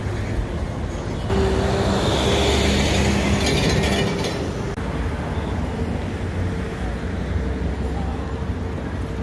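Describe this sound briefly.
City street traffic noise.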